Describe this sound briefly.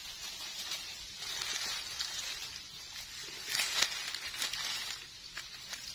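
Dry fallen leaves and grass rustling as gloved hands dig into the leaf litter, pick wild mushrooms and handle them, with a few louder rustles along the way.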